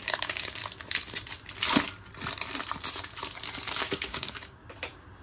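Foil Pokémon booster pack wrapper being crinkled and torn open: a dense crackle of plastic foil, with a louder tear about one and a half seconds in, dying away near the end.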